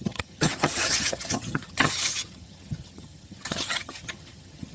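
Paper CD booklet being unfolded and folded by hand: crisp paper rustling and crackling with small clicks, in a spell of about two seconds and a shorter one near the end.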